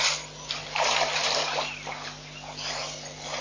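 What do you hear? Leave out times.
African elephant drinking at a waterhole: several bursts of splashing and sloshing water as its trunk works in the water and lifts water to its mouth. A low steady hum runs underneath.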